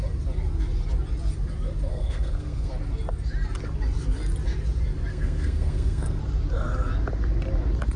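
Busy outdoor car-show ambience: a steady, loud low rumble with background crowd chatter and occasional small clicks.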